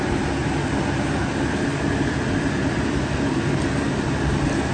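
Steady background hum and hiss of room noise with no distinct event, the kind of continuous drone a fan or air conditioning unit leaves under a recording.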